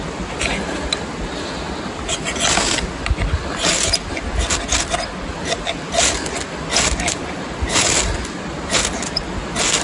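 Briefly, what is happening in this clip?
Ferrocerium rod struck repeatedly against the spine of an ESEE CR 2.5 knife.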